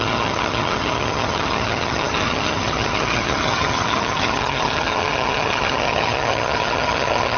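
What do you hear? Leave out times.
Cummins N14 'red top' inline-six diesel truck engine idling steadily at an even speed.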